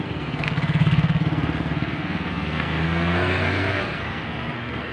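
A motor vehicle's engine running, loudest about a second in, its pitch shifting up and down.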